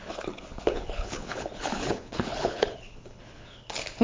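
Cardboard box being handled as its tuck flap is opened and a boxed knife is slid out, giving scattered small rustles and taps. A brief, louder sound comes near the end.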